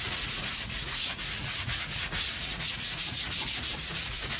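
Sandpaper rubbed by hand over a painted and stained wooden board in quick back-and-forth rasping strokes, several a second. This is distressing the stain to bring the textured wood back through.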